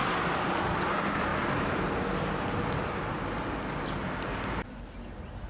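Outdoor street ambience: a steady rushing noise like a vehicle passing out of sight, fading slowly, with a few faint high bird chirps. It drops suddenly to quieter outdoor ambience about four and a half seconds in.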